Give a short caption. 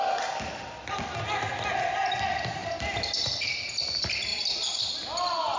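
Basketball being dribbled on a sports-hall court, with sneakers squeaking on the floor and players' voices echoing in the large hall.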